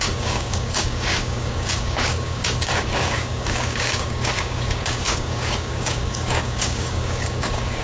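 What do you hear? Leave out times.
Stiff paper being cut and handled by hand.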